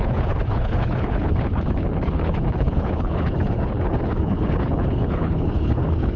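Wind buffeting the microphone of a moving motorcycle, with the bike's small engine running steadily underneath at cruising speed.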